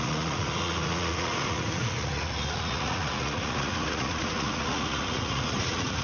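Steady rumble and engine hum of a road vehicle crossing a bridge, heard from inside it. The engine's low note shifts and fades about one and a half seconds in.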